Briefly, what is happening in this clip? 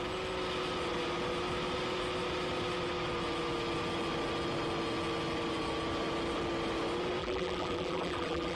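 Octocopter's eight electric motors and propellers whining steadily in flight, the pitch rising and falling slightly with the throttle.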